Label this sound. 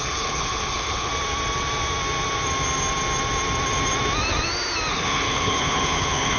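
cordless drill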